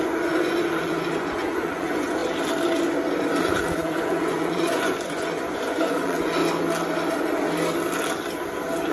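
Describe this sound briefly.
Handheld immersion blender running in a saucepan of cream sauce, blending in melting cheese. It runs steadily.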